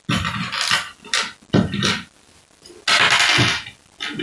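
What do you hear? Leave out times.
Small plastic K'nex pieces clicking and rattling in a few short bursts as they are handled and snapped together.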